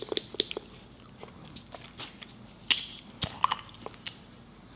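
Close-miked chewing, heard as a string of short, sharp wet mouth clicks. They come quickly in the first second, then spread out, with the loudest click about three seconds in.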